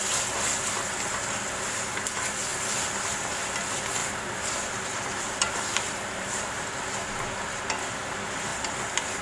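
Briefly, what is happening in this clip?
Marinated chicken pieces sizzling in hot oil with sliced onions in a wok while a wooden spatula stirs them.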